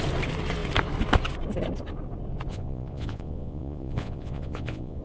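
Clear plastic wrapping crinkling as it is pulled off a cardboard soap box, with a few sharp crackles in the first second and a half, then lighter clicks of the box being handled.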